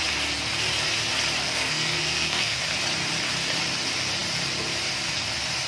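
Marinated pork sizzling steadily in a hot nonstick wok while being stirred with a spatula.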